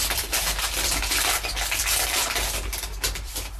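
Foil wrapper of a 2020 Panini XR football card pack crinkling and tearing as it is ripped open by hand: a dense run of sharp crackles.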